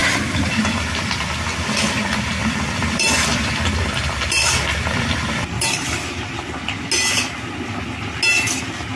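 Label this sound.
cooking pan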